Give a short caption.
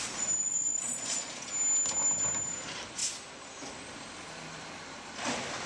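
Automated side-loader garbage truck collecting curbside carts: the diesel engine and hydraulic arm run steadily, broken by repeated sharp thumps and clatter as carts are lifted and dumped, and by hisses of the air brakes as the truck stops and starts.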